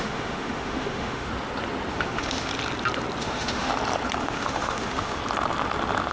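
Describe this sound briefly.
Liquid sounds from a just-boiled Kelly kettle: hot water bubbling and being poured, with scattered light clicks.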